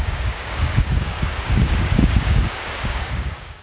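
Monsoon rain falling in gusty wind, a steady hiss with wind buffeting the microphone in low rumbling gusts. It fades out just before the end.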